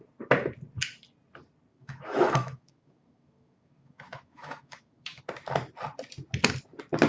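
Quick crackling clicks of plastic wrapping being torn from a sealed box of hockey cards, with a few scattered clicks of handling at first and a dense run of crackles in the last few seconds.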